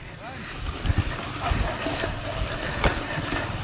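Wind rumbling on the microphone as a bicycle is ridden over a bumpy grass field, with the bike knocking and rattling over the bumps, a few sharper knocks among them.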